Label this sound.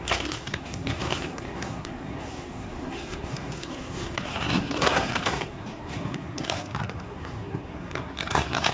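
plastic bag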